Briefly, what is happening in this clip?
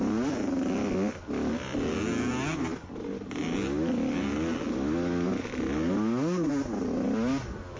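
Mini dirt bike engine revving hard and backing off over and over.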